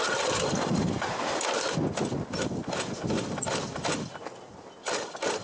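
Choked Briggs & Stratton engine on a McLane reel mower being pulled over with its recoil starter, a string of uneven rattling knocks, without catching. The owner puts the failure to start down to carburetor problems.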